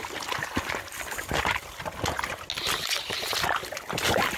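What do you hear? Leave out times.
Water splashing and sloshing in an irregular run of splashes, as dogs wade and move through it.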